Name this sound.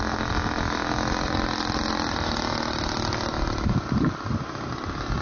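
model plane engine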